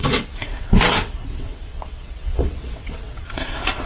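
A few brief knocks and clicks of things being handled on a wooden workbench, the loudest about a second in, with smaller ones later.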